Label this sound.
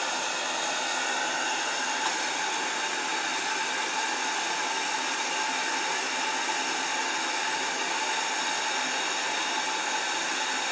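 model steam engine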